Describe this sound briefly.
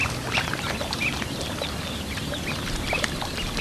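White ducklings dabbling in a muddy puddle: bills slurping and splashing in the shallow water, with frequent short high peeps.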